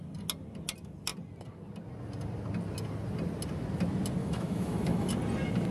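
Sharp metallic clicks of a wrench working the bolts of a truck's torque rod bushing mount, about two or three a second at first and then sparser, over a steady low hum that grows louder from about halfway through.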